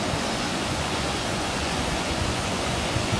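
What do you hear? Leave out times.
Waterfall dropping in several streams into a deep plunge pool: a steady, even rush of falling water.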